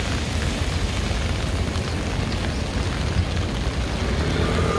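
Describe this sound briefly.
Heavy rain falling on a city street, a steady hiss over a low rumble.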